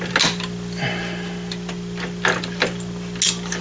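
A handful of sharp clicks and taps from shotshell components being handled at a reloading press as a seal wad is set into the hull, over a steady low hum. The loudest clicks come just under a second in and again about three and a half seconds in.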